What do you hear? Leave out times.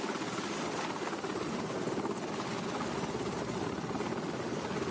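Sikorsky H-60-series helicopter hovering low overhead, with a steady, even rotor and turbine noise.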